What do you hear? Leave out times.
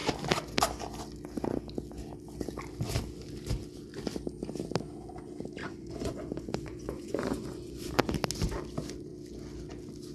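A large dog chewing and biting a tennis ball: irregular wet crunches and clicks of teeth on the ball, coming in louder spells several times.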